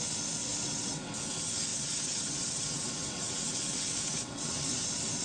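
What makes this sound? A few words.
lathe sanding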